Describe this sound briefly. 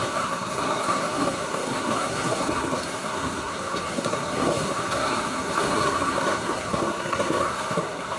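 Cappellini boiling in a small enamel saucepan: a steady bubbling and hiss of water at the boil, with a few light taps as a silicone spatula stirs the noodles.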